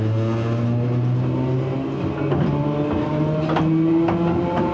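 Nose-suspended traction motors of an Enshu Railway 30-series electric train whining under power, their pitch rising slowly as the train gathers speed. Sharp knocks come through every second or so.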